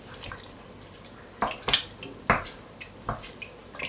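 Wooden spoon stirring chunks of raw beef through a wet onion and tomato mixture in a stainless steel pot: a handful of short, scattered wet squelches and light taps, with quiet gaps between them.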